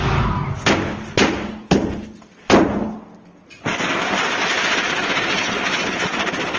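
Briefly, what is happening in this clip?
Small paper-wrapped Diwali firecrackers going off one after another.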